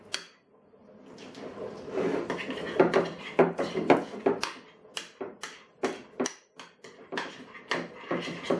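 Spoon stirring and scraping a thick creamy mixture in a glass bowl, with repeated sharp clicks of the spoon against the glass. It starts about one and a half seconds in.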